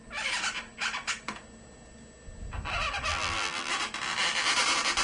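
Marker pen rubbing on an inflated latex modelling balloon as eyes are drawn: a few short strokes about half a second in, then a longer unbroken stretch from about two and a half seconds in.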